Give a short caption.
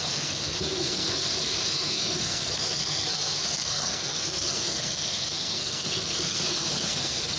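Vacuum cleaner running, its bare metal wand sucking pine needles off a wooden floor: a steady, high rushing noise.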